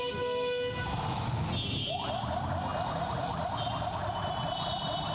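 Street traffic with vehicle horns sounding over a steady noise of engines. About one and a half seconds in, an engine rises in pitch and keeps running at a higher speed.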